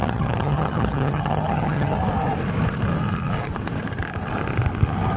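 Toy auto rickshaw rolling along a plastic toy track: a steady rumbling rattle of small wheels on the track.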